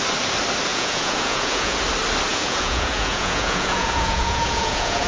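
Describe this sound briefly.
Waterfall pouring into a pool: a steady, unbroken rush of falling water.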